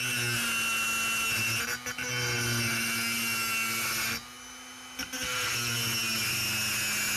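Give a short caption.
Pencil grinder with a burr cutting inside the port of a two-stroke chainsaw cylinder during porting.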